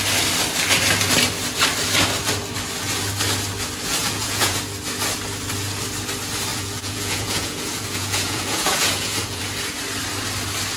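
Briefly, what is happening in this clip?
Thin disposable plastic gloves crinkling as they are handled.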